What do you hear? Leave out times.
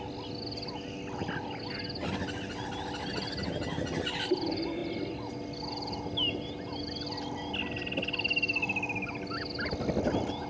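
African bush at dusk: a chorus of frogs and birds.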